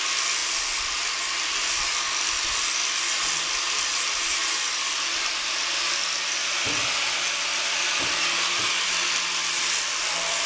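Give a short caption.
Angle grinder with a flap disc running steadily under load, grinding the rough spots off the metal edge of a homemade truck ramp.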